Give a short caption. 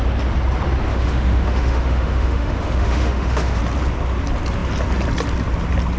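Steady low rumble of wind on the microphone, with water lapping around a sit-on-top fishing kayak and a few faint ticks.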